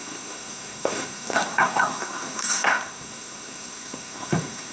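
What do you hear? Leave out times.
Handling noise from a hand holding a phone.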